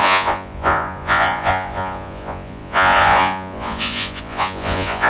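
Metal clinks and clatter of a swivel caster wheel and its nut being handled and fitted onto the post of a Kendon Scorpion motorcycle dolly's steel frame, with a louder, briefly ringing clatter about three seconds in.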